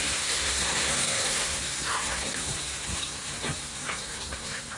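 Coca-Cola fizzing hard after salt is poured into it: the salt sets off a rush of carbon dioxide bubbles, and the foam hisses and pours down into a plastic bowl. The hiss is strongest at the start and slowly dies away.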